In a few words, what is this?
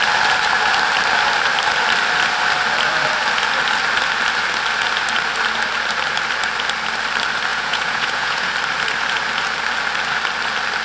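crowd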